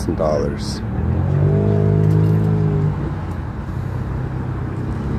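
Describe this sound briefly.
A car engine passing by.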